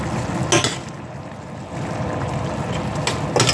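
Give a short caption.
Red curry simmering in a stainless steel pan with a steady soft bubbling hiss, broken by a few sharp clicks of a utensil against the metal pan as the curry is stirred.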